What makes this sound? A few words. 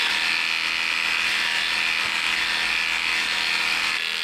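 hair clipper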